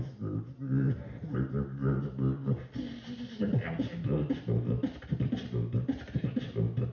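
A beatboxer performing into a handheld microphone over a PA: a fast, dense run of vocal kick, snare and hi-hat clicks over low pitched bass tones, with a drawn-out hiss about three seconds in.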